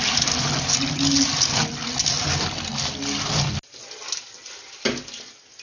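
Tap water running into an aluminium pan of dried white maize kernels as a hand stirs and rinses them, steady until it cuts off suddenly about three and a half seconds in. A few faint knocks follow.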